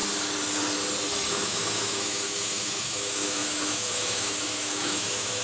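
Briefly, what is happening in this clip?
4-axis Bridgeport CNC milling machine cutting a laminated wooden plinth with a spinning end mill.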